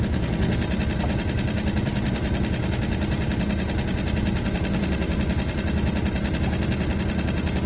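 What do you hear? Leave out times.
Small outboard motor running steadily under way, a dense, rapid mechanical pulsing at an even level.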